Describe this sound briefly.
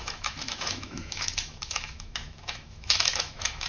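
Small metal wood-burning tips being handled in their plastic packaging: irregular light clicks and plastic crinkling, with no steady rhythm.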